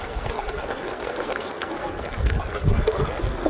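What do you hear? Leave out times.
River water rushing steadily around a wading angler, with a few dull low thumps.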